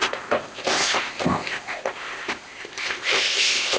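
Cardboard record sleeve being handled: a string of clicks and taps from the gatefold jacket, then a longer papery rustle near the end as the inner sheet slides out.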